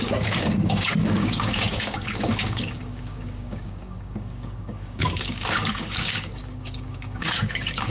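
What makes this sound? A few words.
water tap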